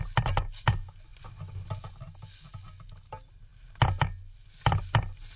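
Footsteps crunching through deep dry fallen leaves, each step a cluster of crackles with a dull thump, in bursts with a quieter stretch around the middle.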